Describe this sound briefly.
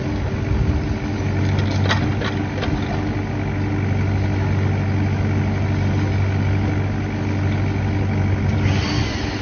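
Kubota mini excavator's diesel engine running steadily while the arm works, with a few short knocks and clicks.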